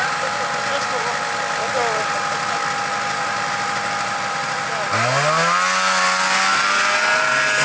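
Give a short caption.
Vintage Ski-Doo snowmobile's two-stroke engine running steadily at low speed.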